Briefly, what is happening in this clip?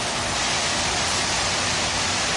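Twin-furnace package boiler firing: a steady, loud roar of the furnace and its machinery, with a faint steady hum underneath.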